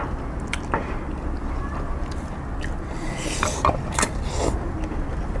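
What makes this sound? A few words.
tableware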